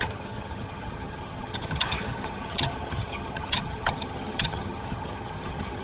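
Light clicks and ticks of a small screwdriver turning the bolts that fasten a steering clock spring, a handful of them spaced about a second apart.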